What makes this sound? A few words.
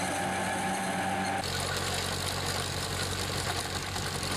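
harvester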